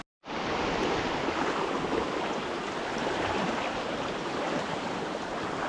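River water rushing steadily over rocks, an even hiss of flowing water, after a brief cut-out just at the start.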